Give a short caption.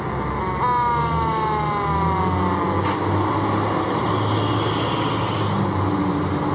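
Fire trucks pulling out on an emergency call, their diesel engines running loud and steady.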